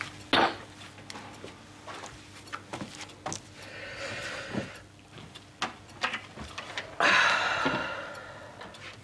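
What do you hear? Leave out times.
Tableware being handled on a table: scattered sharp knocks and clinks of plates and glasses being set down, with two longer hissing stretches in between.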